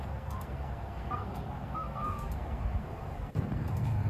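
A shallow river runs steadily over rocks, and a bird chirps a few short times over it.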